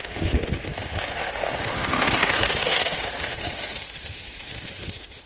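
Traxxas X-Maxx RC monster truck's brushless electric drivetrain running, with a rattling, grinding clatter from its damaged front diff crown and pinion gears. It swells for a couple of seconds and then fades as the truck drives away, with a thump about half a second in.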